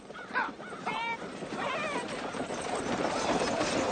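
A horse whinnying in short calls, about one and two seconds in, followed by a louder stretch of noise.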